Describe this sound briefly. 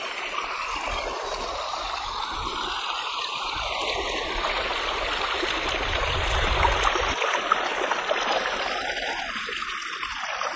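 Shallow stream running over rocks: a faint, steady trickle and babble of water.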